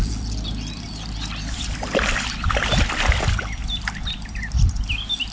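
Wind rumbling on the microphone, with small birds chirping and a brief spell of rustling noise about one and a half to three seconds in.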